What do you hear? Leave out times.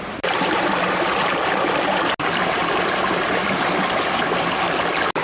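A shallow rocky stream running and babbling steadily, with small splashes now and then.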